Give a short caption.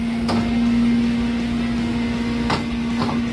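Rear-loading garbage truck's hydraulic packer cycling: a steady hum from the running hydraulic drive, with several sharp metallic clanks as the press plate moves through the hopper.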